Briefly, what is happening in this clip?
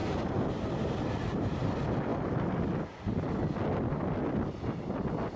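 Train running along the rails.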